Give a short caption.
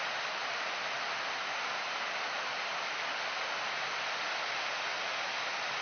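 Waterfall pouring into a rock pool.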